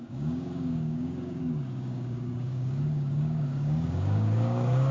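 Suzuki four-wheel-drive's engine revving hard under load as it climbs a muddy creek bank. The note rises, holds, drops back about two seconds in, then climbs again near the end.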